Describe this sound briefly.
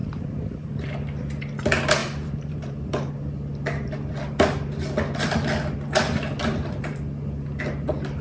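Scattered soft clicks and taps from a baby monkey drinking from a plastic milk bottle, sucking on the teat and handling the bottle while it shifts in a wicker basket.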